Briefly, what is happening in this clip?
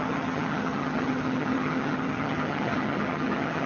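Garlic bulb breaker machine running, its electric motor driving it with a loud, steady mechanical hum while it cracks garlic bulbs apart into loose cloves.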